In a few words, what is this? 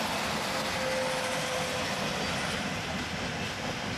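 train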